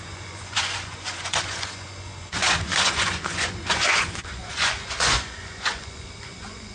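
Kitchen handling noises: a string of knocks and rustles as things are picked up and moved, with a sharper knock about four seconds in and a heavier thump just after five seconds.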